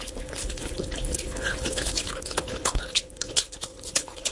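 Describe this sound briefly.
Close-miked eating sounds: wet chewing, biting and lip-smacking on curried mutton and chicken eaten by hand, with meat being pulled off the bone, in many quick clicks and smacks.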